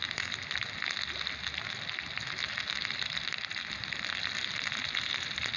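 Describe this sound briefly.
Sliced potatoes and onions sizzling and crackling in oil in a small frying pan on a portable gas stove.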